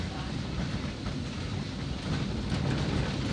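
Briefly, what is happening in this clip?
Steady low rumble of a vehicle driving over a rough, unsealed dirt road: engine and tyre noise.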